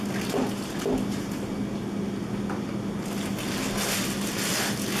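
Clear plastic packaging crinkling and rustling as a vacuum attachment is handled and unwrapped, with two sharp clicks about half a second apart near the start. A faint steady low hum sits underneath.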